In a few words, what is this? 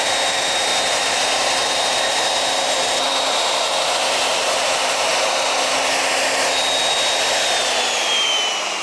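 router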